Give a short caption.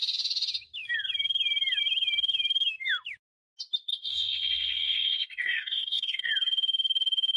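Common iora (cipoh/sirtu) calling busily.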